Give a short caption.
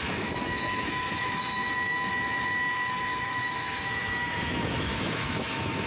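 Running noise of a moving passenger train heard from an open carriage window: a steady rumble and clatter of wheels on rails.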